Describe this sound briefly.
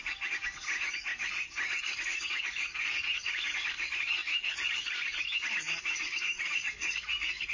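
Recorded bird calls played nonstop from a small speaker as a lure for trapping birds with lime: steady, high-pitched, many rapid notes.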